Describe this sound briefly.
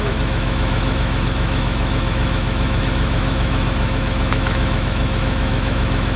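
Heavy truck engine idling steadily.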